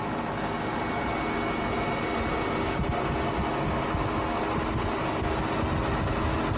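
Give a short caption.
Mercedes-Benz SL500's 5.0-litre V8 idling steadily, heard up close in the open engine bay with a steady whine from the belt-driven accessories.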